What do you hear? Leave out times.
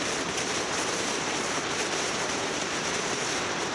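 Steady rumble and hiss of a vehicle travelling along a road: engine, tyre and wind noise without a break.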